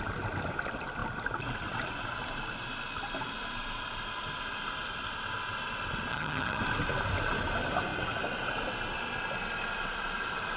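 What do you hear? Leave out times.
Scuba diving heard underwater through a camera's waterproof housing.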